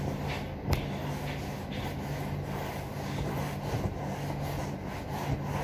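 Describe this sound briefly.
A cloth rubbing and wiping across a leather sofa's surface in repeated strokes.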